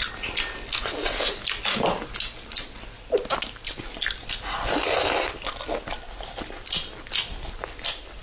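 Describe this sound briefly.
Close-miked eating: biting, tearing at and chewing braised meat on the bone.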